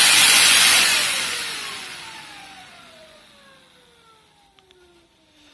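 Sanyo Denki San Ace 120 (9SG1212P1G03, 12 V 4 A) 120 mm fan running loud. About a second in, its power is cut and it spins down: the rush of air fades and the blade whine glides steadily lower in pitch over about four seconds, fading almost to nothing.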